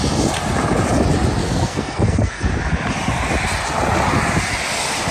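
A car driving across a wet road-rail crossing: tyres hissing on wet pavement, with a few short thumps about two seconds in as the wheels roll over the rails and crossing panels.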